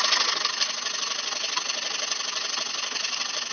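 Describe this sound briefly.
Metal-on-metal rasping of a round file worked in and out of the bore of a small steel sleeve held in a vise.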